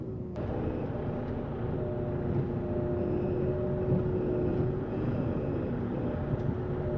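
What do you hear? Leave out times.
Truck engine of a Heizohack truck-mounted wood chipper running steadily, heard from inside the cab.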